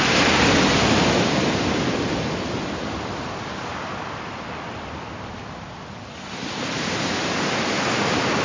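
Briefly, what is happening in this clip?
Small waves breaking and washing up a pebble beach.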